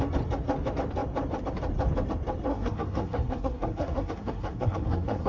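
Miniature steam locomotives working a train along at speed: a fast, even beat of exhaust chuffs over the steady rumble of the running train.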